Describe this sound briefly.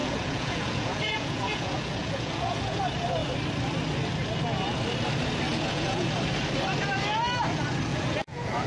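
Busy street: many voices talking over a steady rumble of vehicle engines.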